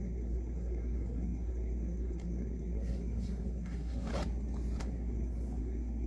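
Steady low room hum with a few faint crinkles and rustles, mostly in the second half, from plastic food packaging being handled.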